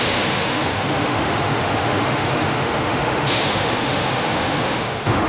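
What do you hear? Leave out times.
Steady hissing factory machinery noise with a faint steady whine, changing abruptly in character several times.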